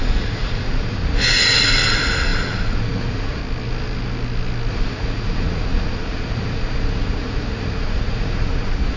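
A woman's single breath, heard as a short sigh about one and a half seconds in, over a steady low room hum.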